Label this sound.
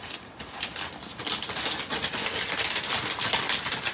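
paper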